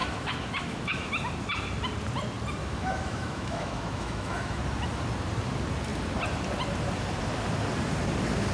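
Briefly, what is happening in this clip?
City street traffic.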